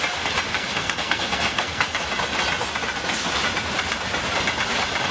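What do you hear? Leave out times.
Freight train wagons, hoppers and log-loaded timber flatcars, rolling steadily past close by: steel wheels clacking over rail joints in an uneven run of clicks over a continuous rush of rolling noise.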